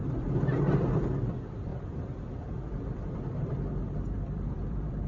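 Automatic drive-through car wash heard from inside the car's cabin: water spray beating on the glass and body, with the wash machinery running. It swells to its loudest about half a second in, then carries on steadily.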